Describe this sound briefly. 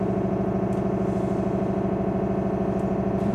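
Steady multi-tone electrical hum from the onboard equipment of a JNR 213 series electric train car, heard inside the passenger cabin.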